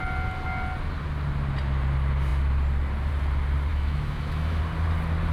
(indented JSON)
{
  "title": "Changlin Rd., Douliu City - near the railway crossing",
  "date": "2017-03-03 17:52:00",
  "description": "In the vicinity of the railway crossing, The train passes by, Traffic sound",
  "latitude": "23.69",
  "longitude": "120.51",
  "altitude": "38",
  "timezone": "Asia/Taipei"
}